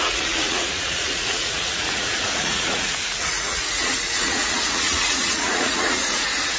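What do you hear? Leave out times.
Greenworks pressure washer spraying a jet of water onto a van's wheel and side panels: a steady hiss of spray striking the bodywork, with a faint steady hum from the washer underneath.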